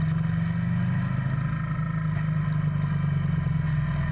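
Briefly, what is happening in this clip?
Motorcycle engine running under way, loud and close. Its pitch rises and falls in steps several times as the throttle is opened and closed.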